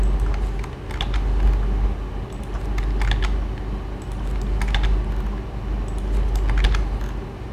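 Computer keyboard keys clicking in short clusters of a few presses, a second or two apart, over a steady low hum.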